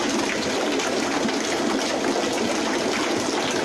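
Electric rice-flour batter mixer running, its paddle churning a tub of liquid batter. The sound is a steady, loud sloshing and swishing with no let-up.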